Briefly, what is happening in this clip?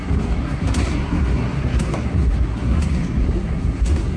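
Walking down a carpeted corridor.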